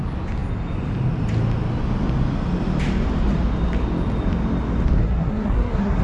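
Steady low rumble of urban road traffic, with a few faint irregular clicks.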